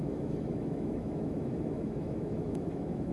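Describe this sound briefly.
Airliner cabin noise in flight, heard from inside the aircraft lavatory.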